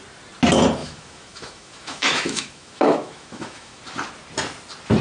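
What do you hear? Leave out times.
Metal bar clamps being set on wooden boards on a workbench: a run of irregular knocks and clanks as the clamps are put down and hit the wood.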